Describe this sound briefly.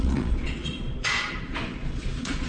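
A metal fork clinking and scraping on a plate while eating.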